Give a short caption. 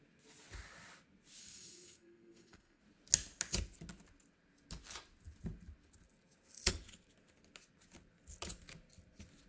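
Cardboard cartons of coconut cream being handled, set down and opened: a string of irregular taps, crinkles and short tearing rustles.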